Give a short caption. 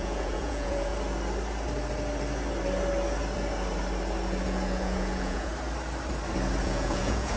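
Kobelko SK200 hydraulic excavator's diesel engine running steadily under working load, with a constant hydraulic whine and engine note swelling and easing as the boom lifts and swings a bucket of wet earth.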